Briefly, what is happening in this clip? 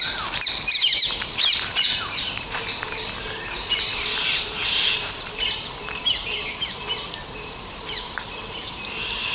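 Birds chirping and calling.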